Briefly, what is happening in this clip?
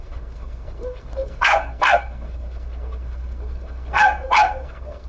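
Dogs barking.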